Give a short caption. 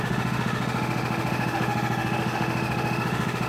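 Sawmill engine running at a steady speed, a constant unbroken drone.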